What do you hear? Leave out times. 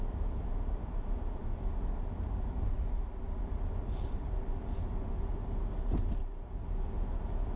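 Honda Accord driving, heard from inside the cabin: a steady low rumble of road and engine noise.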